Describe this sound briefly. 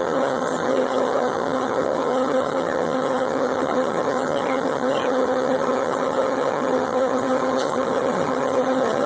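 A large swarm of honeybees buzzing in flight: a steady, dense hum, with single bees whining past the microphone every now and then.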